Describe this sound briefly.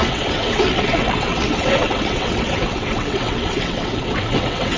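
Running water trickling steadily, with a few faint splashes.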